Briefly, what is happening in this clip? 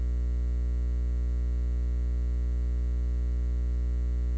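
Steady low electrical mains hum with a stack of overtones, unchanging throughout.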